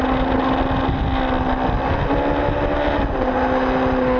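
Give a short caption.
Track-day motorcycle engine recorded onboard at speed, over steady wind noise.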